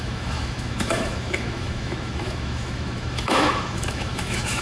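Hands opening and handling a cardboard amplifier box on a counter: a small click about a second in and a sharp knock about three and a half seconds in, over a steady low hum.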